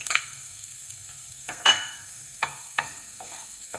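Chopped onion frying in hot olive oil in a nonstick frying pan while a wooden spoon stirs it, knocking against the pan several times; the loudest knock comes about two seconds in and rings briefly.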